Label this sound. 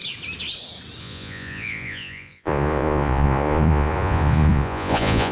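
bird; golf club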